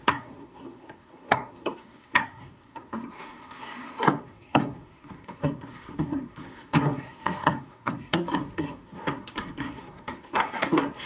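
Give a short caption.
A BMW E39 front window regulator being handled inside the door frame: its metal rails and motor bracket clank, rattle and scrape against the door's inner sheet metal in irregular knocks.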